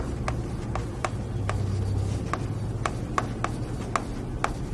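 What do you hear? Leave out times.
Writing by hand: a string of sharp, irregular taps and scratches as the words are put down.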